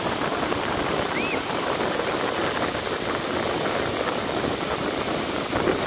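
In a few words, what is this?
ocean waves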